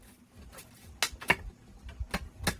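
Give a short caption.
Irregular sharp knocks and taps of bamboo being worked by hand.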